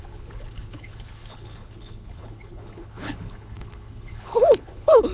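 Steady low hum of a small fishing boat on the water, with wind on the microphone. Near the end come two short, loud vocal outbursts about half a second apart.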